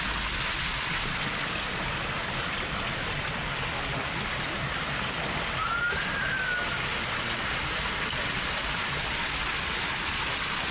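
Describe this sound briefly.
Many thin water spouts from a brick fountain wall falling into a pond, splashing steadily.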